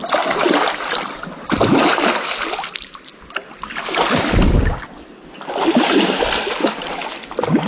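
A hooked Atlantic salmon thrashing and splashing in shallow river water at the bank, in irregular bursts over the flow of the stream.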